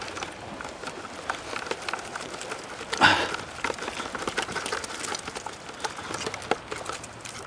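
Rustling and small clicks of a collapsible net crab trap being shaken and worked by gloved hands over a plastic bucket as the catch is emptied out, with one louder rustling knock about three and a half seconds in.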